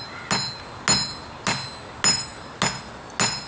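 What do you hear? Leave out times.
Hand hammer forging red-hot coil-spring steel on a steel block anvil, each blow ringing.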